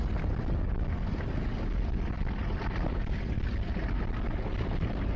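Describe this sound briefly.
Heavy wind buffeting the microphone over the steady rumble of a passenger train running along the line, recorded from outside a carriage window.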